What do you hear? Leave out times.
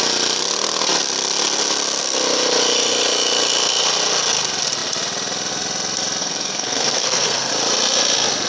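Small engine of a Leshiy 2x2M two-wheel-drive motorcycle working under throttle as it ploughs through deep snow, its engine speed rising and falling.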